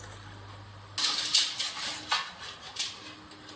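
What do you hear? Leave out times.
Hot water poured from a kettle into a ceramic mug.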